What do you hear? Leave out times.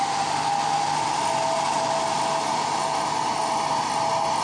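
Handheld hair dryer running steadily on low speed, blowing hot air.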